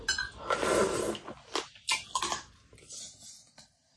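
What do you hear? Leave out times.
Close-up eating sounds: a metal spoon clinking and scraping irregularly in a ceramic soup bowl, with chewing in between.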